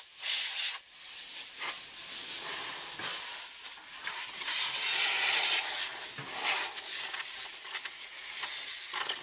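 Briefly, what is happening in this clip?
Compressed-air blow gun hissing as it blows dust out of a microwave oven's vent holes.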